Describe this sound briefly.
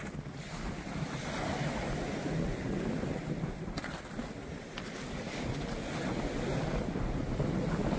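Baltic Sea surf washing onto a pebble beach, with wind buffeting the microphone.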